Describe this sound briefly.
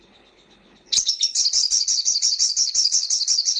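Male olive-backed sunbird (sogon) singing in wild style: a few sharp, high chirps.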